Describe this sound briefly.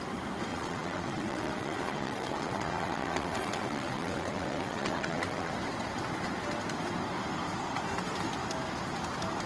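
1/8-scale live steam Pacific locomotives running with their trains on the track: a steady rumble of wheels on rail with faint clicks here and there.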